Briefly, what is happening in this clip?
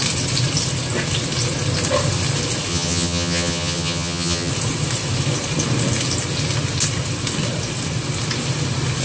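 Sliced shallots and garlic sizzling in hot oil in a wok: a steady frying hiss with a few short clicks.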